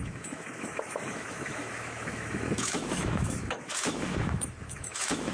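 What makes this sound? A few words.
machine gun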